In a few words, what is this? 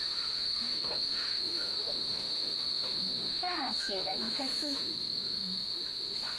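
insect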